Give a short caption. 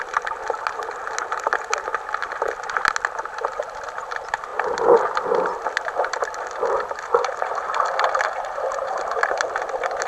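Underwater water noise heard through an action camera's waterproof housing on a breath-hold spearfishing dive: a muffled rushing that swells and fades as the diver moves. A few sharp clicks and knocks sound through it.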